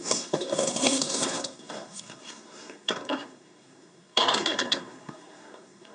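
A kitchen tap runs briefly, for about a second and a half. A few seconds later a frying pan clatters down onto the metal grate of a gas stove with a short, ringing clank.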